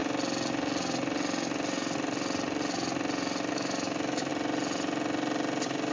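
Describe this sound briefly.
Sartorius lab printer printing a calibration report.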